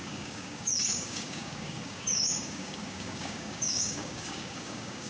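A small bird chirping: a short, high call repeated three times, about a second and a half apart, over faint outdoor background noise.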